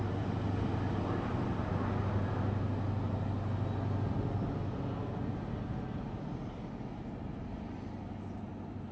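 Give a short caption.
InterCity 125 (Class 43) power car's diesel engine running loud and steady under power as the train moves past, with a deep engine note.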